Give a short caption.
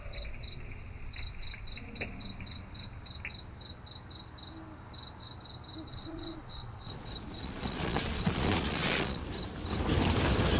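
A cricket chirping in rapid, evenly spaced pulses, with a few faint crackles from a wood stove fire.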